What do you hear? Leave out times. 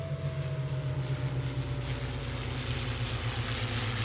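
A Hawker Hurricane, a Supermarine Spitfire and a P-51 Mustang flying past in formation, their V12 piston engines and propellers droning together.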